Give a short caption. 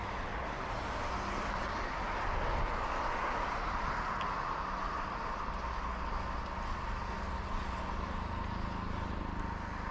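Wind buffeting a rider-mounted microphone over steady city traffic and road noise while a fixed-gear bicycle is ridden through the streets.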